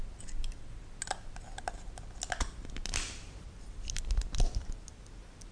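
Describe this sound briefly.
Plastic lipstick case being opened and handled.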